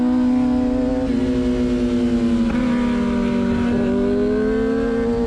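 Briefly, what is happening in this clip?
A stock Kawasaki ZX-6R's inline-four engine running hard, heard onboard. Its pitch falls and rises several times, with short breaks as the rider changes gear and brakes and accelerates through corners.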